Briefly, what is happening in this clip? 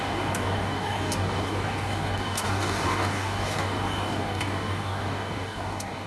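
Steady flight-deck noise in a Boeing 747-400ERF freighter cockpit: a constant low hum under a hiss, with scattered light clicks.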